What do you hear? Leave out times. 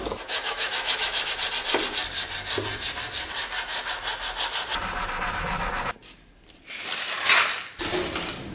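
Steel mortise chisel being honed on abrasive paper: rubbing, scraping strokes, first uneven.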